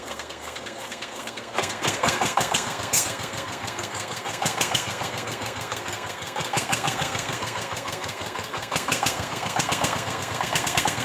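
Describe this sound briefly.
Single-cylinder S-1100 16 HP diesel engine test-started after service.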